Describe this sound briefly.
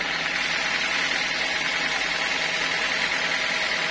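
Sawmill saw machinery running steadily: an unbroken mechanical drone with a constant high whine.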